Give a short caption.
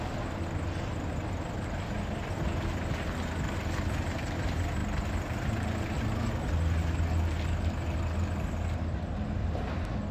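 Outdoor traffic and vehicle noise picked up by a security camera's microphone.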